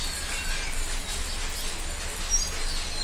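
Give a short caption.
Small birds chirping on and off, with a few short sliding calls among the chirps. Soft clicks of fingers mixing rice on a steel plate and a steady low hum sit underneath.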